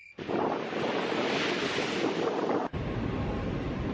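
Crickets chirping in a steady pulse, cut off abruptly less than half a second in by loud wind noise on the microphone mixed with ocean surf. A second abrupt cut just before three seconds brings a deeper, steadier wind rumble.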